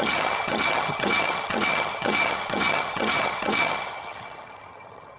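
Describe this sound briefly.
A shot timer's start beep.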